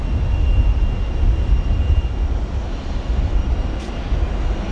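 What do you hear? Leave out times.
Airbus A350's Rolls-Royce Trent XWB turbofans running as the airliner rolls along the runway: a steady jet rumble and rush.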